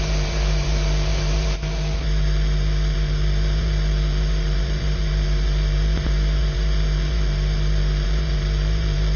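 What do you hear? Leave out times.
Steady electrical mains hum on the audio line, a low buzz with a faint hiss over it and no program sound.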